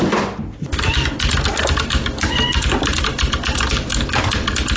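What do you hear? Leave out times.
Cat meowing.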